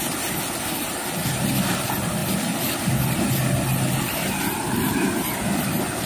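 Steady hissing drone of a gas lantern burning on its canister, with light crinkling of plastic wrap as slices of cake are unwrapped.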